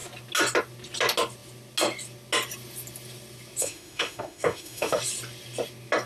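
Wooden spoon knocking and scraping against a stainless steel saucepan as mushrooms are stirred while sautéing, a series of irregular clicks and knocks.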